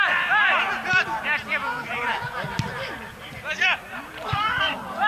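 Footballers shouting short calls to one another on the pitch, several voices. A single sharp knock comes about three seconds in.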